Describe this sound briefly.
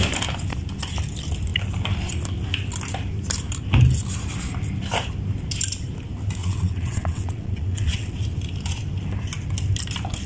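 Handling noise from electrical wiring work: scattered small clicks and crinkles as insulated cables and pliers are handled, over a steady low hum.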